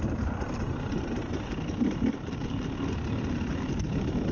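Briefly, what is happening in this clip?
Dirt bike engine running as the bike is ridden along a trail.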